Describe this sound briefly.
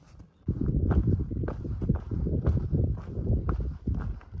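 A hiker's footsteps on a trail, an irregular series of steps with low rumbling noise on the microphone.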